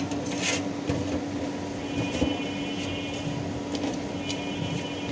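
A steady mechanical hum under faint scratching and tapping as fingers mix dry spice powders into a paste on a melamine plate.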